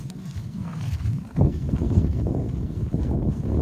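Tennessee Walking Horse walking on a paved lane: hoofbeats under a low rumble on the microphone, which gets louder about one and a half seconds in.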